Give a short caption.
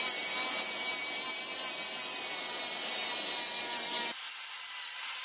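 Dremel rotary tool with a small cutting disc whining, its pitch wavering as it cuts through a surfboard's fiberglass skin, with a vacuum running alongside to catch the dust.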